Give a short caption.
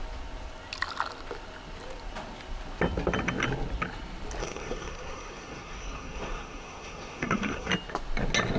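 Tea poured into small glass tea glasses in several short pours, with clinks of glass on glass.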